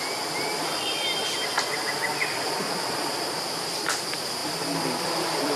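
Steady high-pitched drone of insects in the surrounding vegetation, with two sharp clicks about two seconds in and again about four seconds in, and a few faint short chirps early on.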